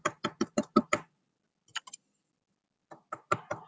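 A paint-dipped cork tapped repeatedly onto paper on a tabletop: a run of quick light knocks, about six a second, then a pause, then another run of taps near the end.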